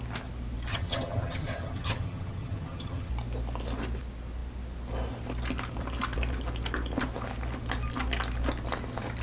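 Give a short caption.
Close-miked chewing of thick-cut raw salmon sashimi: many small wet mouth clicks, with the occasional tap of chopsticks against dishes, over a steady low hum.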